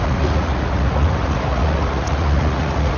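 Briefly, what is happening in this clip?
Large patrol ship PLH21 Fuso passing close by: a steady low drone from its engines with the rush of its bow wave and water along the hull.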